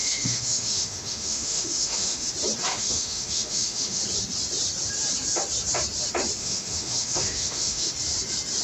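Whiteboard eraser rubbed back and forth across a whiteboard, a faint run of repeated wiping strokes with a few light knocks in between.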